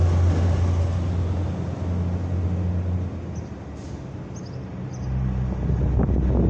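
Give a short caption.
Road traffic.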